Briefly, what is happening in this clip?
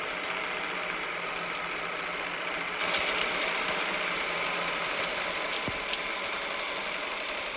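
Steady hiss with a faint low hum, as on an old archival film soundtrack.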